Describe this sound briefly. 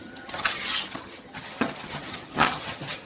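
Irregular clicks, rustles and light knocks of hands unpacking and handling a die-cast metal RC excavator and its parts in a foam-lined carry case.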